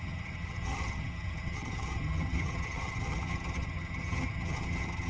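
Harbor Freight mini lathe running steadily as an aluminium tube is worked by hand on it, a continuous hum with a thin steady high tone.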